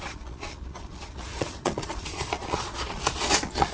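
Fingers picking and tearing at the flap of a cardboard coin box: faint scratchy rubbing of cardboard, with a few small clicks in the second half.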